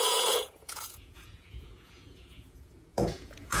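KitchenAid stand mixer motor whirring as powdered sugar goes in, switched off about half a second in. Near silence follows, then a single light knock near the end.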